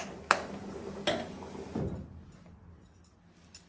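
A few short, sharp bursts from a perfume bottle being handled and sprayed, the sharpest about half a second in, then quiet handling.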